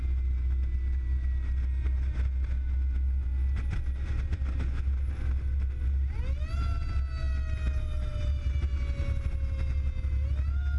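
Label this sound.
siren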